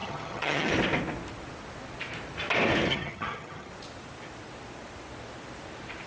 Court-St.-Étienne, Belgique - The Sambree farm
The Sambree farm, when this place was abandoned. This is during a tempest, doors bang everywhere and this is quite baleful !
Court-St.-Étienne, Belgium, 29 October 2007